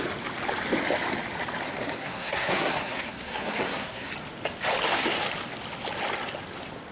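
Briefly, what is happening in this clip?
Splashing of boots wading through a shallow woodland creek, in a few louder surges of steps.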